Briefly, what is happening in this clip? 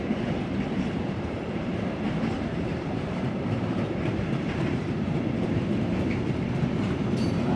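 A freight train's wagons, covered wagons and tank wagons, running past close by at speed.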